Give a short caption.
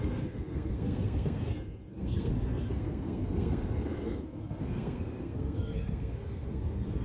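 CSX intermodal freight train's container and trailer cars rolling past with a steady loud rumble of steel wheels on rail.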